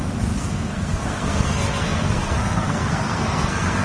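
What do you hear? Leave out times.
Twin PT6A turboprop engines of a U.S. Navy UC-12F Huron (military Beechcraft King Air) running on the ground. It is a steady propeller drone with a faint high turbine whine that comes and goes.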